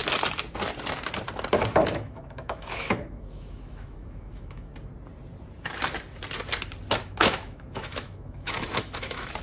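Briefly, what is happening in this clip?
Plastic snack wrappers crinkling and thin clear plastic trays clicking and tapping as small snack packets are handled and set down, in irregular spells with two quieter gaps.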